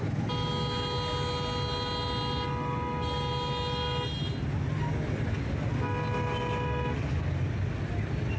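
Car horns honking in jammed street traffic: one long blast of nearly four seconds starting about half a second in, then a shorter blast of about a second, over a steady low rumble of idling traffic.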